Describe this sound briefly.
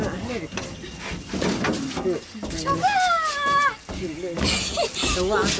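Several people talking and laughing in a language the transcript does not catch, with occasional knocks as people and baskets settle in the back of a pickup truck.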